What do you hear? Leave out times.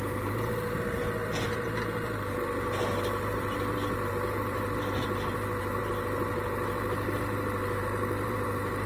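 JCB 3DX backhoe loader's diesel engine running steadily while the backhoe arm digs.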